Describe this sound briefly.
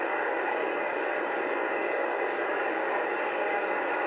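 Uniden Bearcat 980 CB radio tuned to 27.285 MHz AM, putting out a steady hiss of open-band static through its speaker with no station coming through.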